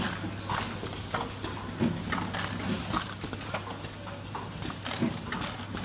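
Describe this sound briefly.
Production conveyor running with a steady low hum. Plastic wall socket panels and the line's transfer mechanism clack and knock irregularly throughout.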